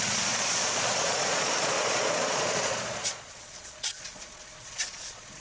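Ford pickup's engine revving under load as it pulls a frozen utility pole out of the ice, with a loud rushing, scraping noise for about three seconds. The noise then dies away and four sharp knocks follow.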